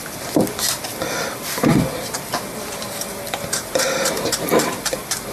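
Small kitchen knife cutting deep lengthwise slits into a fresh cucumber held in the hand: quiet, scattered crisp clicks, with two short louder sounds about a half and one and a half seconds in.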